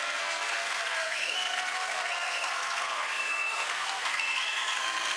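Audience applauding steadily after a punchline, with a few high cheers rising over the clapping.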